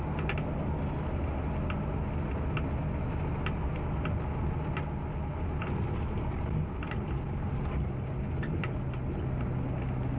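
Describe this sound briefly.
Bus diesel engine running steadily under way, heard from inside the cabin as a continuous low drone, with frequent light rattling clicks throughout.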